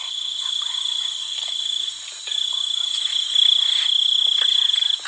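Night insects trilling in a steady, high, continuous buzz, which breaks off briefly about one and a half seconds in and again near the end.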